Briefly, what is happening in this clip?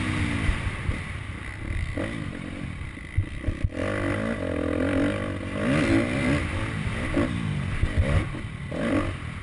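Motocross dirt bike engine heard from the rider's helmet camera, revving hard and easing off in turn as the bike is ridden round the track.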